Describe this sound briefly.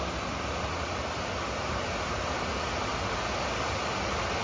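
Snowmelt creek water rushing over a small rocky cascade below bridge culverts: a steady, even rush of heavy runoff flow.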